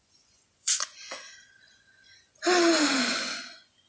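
A woman's breathy sigh near the end, its voiced tone falling in pitch, preceded about a second in by a brief sharp sound and a faint click.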